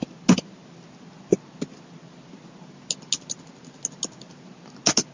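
Computer keyboard keystrokes: about nine separate clicks typed a few at a time with pauses between them, and a quick pair near the end.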